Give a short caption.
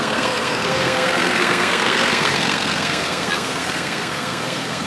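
Road traffic noise: a steady vehicle hum.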